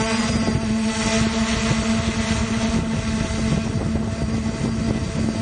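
Quadcopter drone's motors and propellers humming steadily in flight, picked up by the camera mounted on the drone, with wind buffeting the microphone. The hum is partly masked by wind rumble in the middle and comes back clearly near the end.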